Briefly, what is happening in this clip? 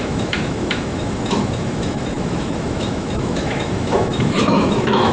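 Metal parts of a benchtop drill press being worked by hand at the chuck and feed handles.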